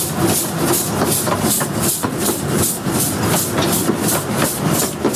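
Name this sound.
steam locomotive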